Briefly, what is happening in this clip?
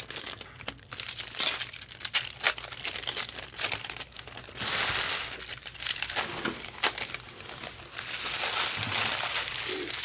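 Trading-card pack wrappers being torn open and crinkled, with cards pulled out and handled, in repeated crackling bursts.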